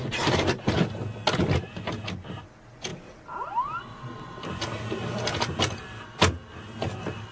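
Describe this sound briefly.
VHS tape playback noise: crackling static and irregular clicks over a low hum.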